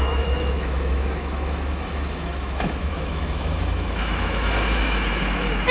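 Diesel cargo truck engines running with a deep, steady rumble as loaded trucks move slowly, with a short blast of a vehicle horn near the end.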